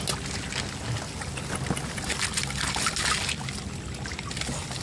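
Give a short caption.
Light splashing and trickling of shallow muddy water as fish flop and hands grab at them, with many small scattered clicks and a couple of brief louder splashy bursts.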